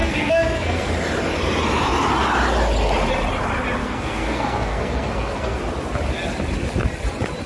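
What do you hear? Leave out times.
Street traffic.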